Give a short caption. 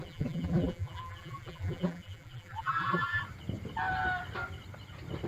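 Domestic chickens roosting in the dark, giving short clucking calls.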